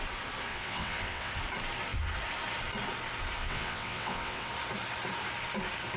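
Beef cubes, onion, tomato and green chili sizzling in a frying pan, stirred with a wooden spatula that scrapes and taps against the pan about once a second over a steady frying hiss.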